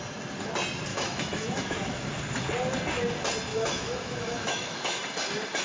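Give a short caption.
Passenger carriages of a departing train rolling past at low speed, wheels clattering over rail joints, with a wavering squeal from the wheels on the rails.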